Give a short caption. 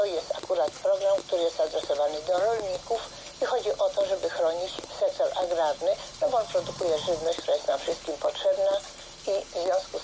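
A woman talking on without pause in a radio broadcast, her voice thin and narrow-sounding, over a faint steady hiss.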